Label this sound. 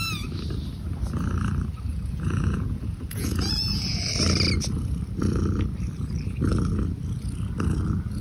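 cat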